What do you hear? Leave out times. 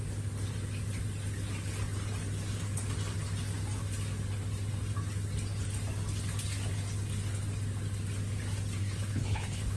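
Kitchen mixer tap running steadily into a stainless steel sink, the water splashing over a whole raw chicken as it is rinsed by hand, with a few small knocks.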